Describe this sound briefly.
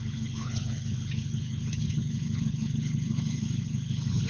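A vehicle engine running loud and steady during a tow of a loaded lorry stuck in mud.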